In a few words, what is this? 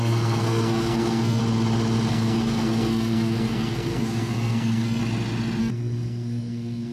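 lawn mower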